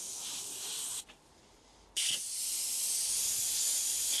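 Air hissing out of a punctured tubeless bicycle tyre as a plug tool is worked into the hole. The hiss breaks off about a second in, then a sharp click, and the hiss comes back and grows louder toward the end.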